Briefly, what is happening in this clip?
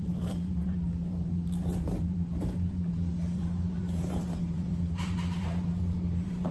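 A steady low hum runs throughout.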